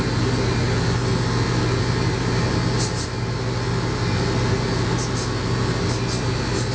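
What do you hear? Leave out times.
Electric dog-grooming clippers with a guard comb running steadily with a constant buzzing hum as they trim a small dog's face.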